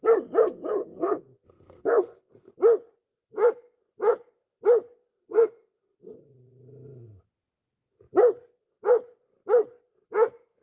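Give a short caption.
A large dog barking.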